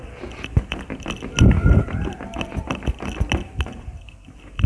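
Cotton waste scrubbed hard over an acrylic headlight lens with polishing compound, making irregular scratchy rubbing and clicking noises; this is the polishing stage of removing the lens's yellowing. Two thumps stand out, the loudest about one and a half seconds in and another near the end.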